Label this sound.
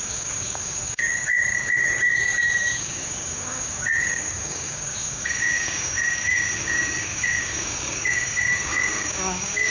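insects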